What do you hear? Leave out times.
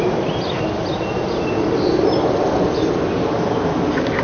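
A small bird chirping a quick run of short, high calls.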